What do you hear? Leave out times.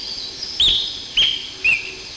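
Bornean green magpie calling: four short, high calls, each with a sharp start that drops into a brief held note, the last one lower than the rest.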